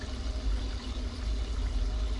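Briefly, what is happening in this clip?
Goat liver cooking in a pan: a steady sizzling hiss over a low rumble.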